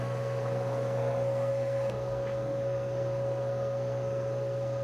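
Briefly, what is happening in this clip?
Motor-generator (MG) of an early JNR 115 series electric train car running: a steady hum with a constant whine on top.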